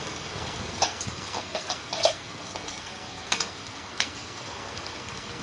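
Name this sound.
fan motor parts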